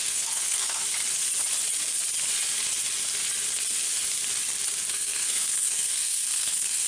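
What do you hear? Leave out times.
Steaks searing in hot oil in a stainless steel frying pan, a steady sizzle.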